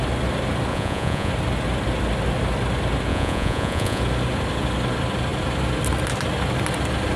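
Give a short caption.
Car engine idling steadily while the car creeps forward.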